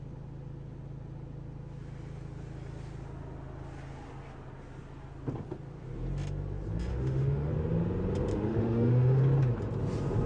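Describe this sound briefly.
Car engine heard from inside the cabin, idling steadily.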